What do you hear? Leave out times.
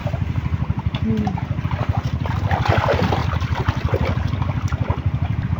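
Hands splashing and scooping through shallow muddy water.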